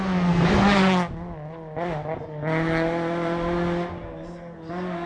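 Rally car engine at high revs on a tarmac stage. The note drops and picks up again several times between bursts of full throttle.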